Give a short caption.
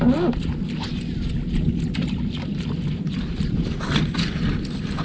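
Low, steady rumble of water and wind around a small fishing boat, with light knocks and clicks scattered through.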